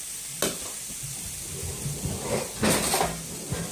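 A metal spoon clinking against a metal ring mould as mashed potato is spooned in: one sharp clink about half a second in, then a quick run of several clinks about three seconds in. A steady sizzling hiss runs underneath.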